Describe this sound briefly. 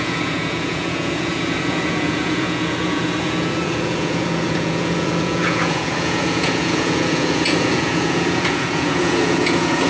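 Dreame L40 Ultra robot vacuum running as it cleans a tiled floor, its suction fan and brushes giving a steady hum. Several sharp clicks are scattered through it.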